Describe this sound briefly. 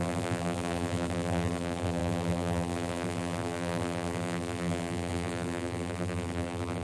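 Sea waves breaking and washing against a rocky shore: a steady rush of surf.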